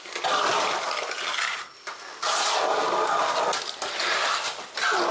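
Steel plastering trowel scraping wet cement mortar across a concrete-block wall in several long strokes.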